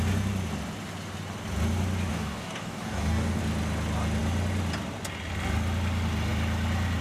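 Chevy S10 Blazer's engine labouring under a very heavy tow of about 14,000 lb, far past its 5,000 lb rating, as it pulls away with a gooseneck trailer. The engine note swells and eases about four times as the throttle is pressed and let off.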